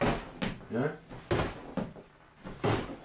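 Three sharp knocks, about one every second and a half, among a man's brief words.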